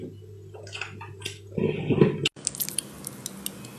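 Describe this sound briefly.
Close-miked chewing of sausage chunks: irregular wet mouth clicks and smacks over a low steady hum.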